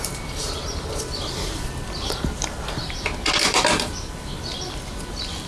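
A short cluster of small metallic clicks and rattles about three seconds in, after a single faint click: screws and a tool being handled as the four screws go back into the washing-machine motor.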